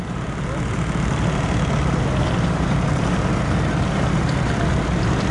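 Small 50cc scooter engines idling together, a steady low rumble.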